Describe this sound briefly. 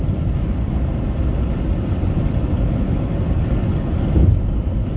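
Car travelling at highway speed: a steady, loud low rumble of road and wind noise.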